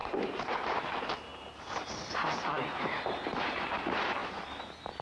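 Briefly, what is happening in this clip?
Voices talking in a film's dialogue, with a few sharp clicks or knocks among the words.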